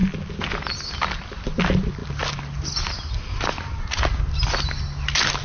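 Footsteps walking over dry leaf litter and dirt, about two crunching steps a second.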